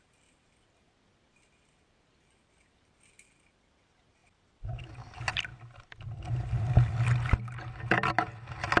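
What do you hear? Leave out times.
A steady low motor hum mixed with fast clicking, heard through an underwater camera housing.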